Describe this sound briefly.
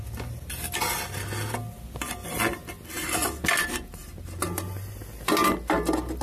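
A metal spoon on a long handle scraping and knocking across a cast-iron wok and the cooling aluminum casting inside it, in a run of separate rasping strokes.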